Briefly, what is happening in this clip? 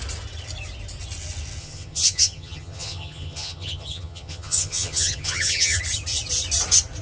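Lutino budgerigars chattering and warbling in bursts of quick, high chirps, the budgie sounds given as a mating call. A steady low hum runs underneath.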